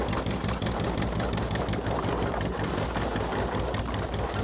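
Narrowboat's diesel engine chugging steadily with a quick, even beat, heard faintly.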